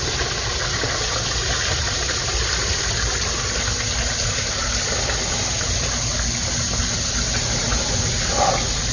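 Outdoor ambience: a steady, even hiss with a rough low rumble underneath, and a brief, short pitched sound about eight and a half seconds in.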